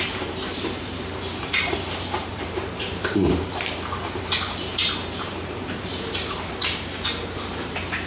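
Close-up eating sounds: a man chewing and smacking with his mouth as he eats rice and noodles by hand, a string of short wet clicks. About three seconds in comes one louder, short low sound falling in pitch.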